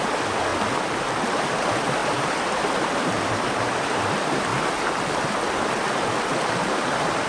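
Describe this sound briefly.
The Virgin River rushing and babbling over rocks in shallow riffles, a steady rush of water.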